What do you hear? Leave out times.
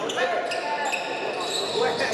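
Basketball game in a gym: a crowd talking and calling out over a basketball bouncing on the hardwood court, with the echo of a large hall.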